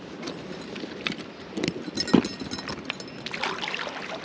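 Creek water running, with scattered knocks, clicks and splashes as a trout is handled in a rubber-mesh landing net and the net is dipped into the water to release it.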